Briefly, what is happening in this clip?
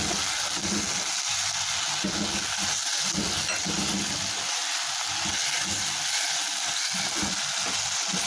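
Drumstick pieces, shallots, tomato and green chillies sizzling steadily in hot oil in a black pan while being stirred and turned with a slotted spatula: the sauté stage of the curry.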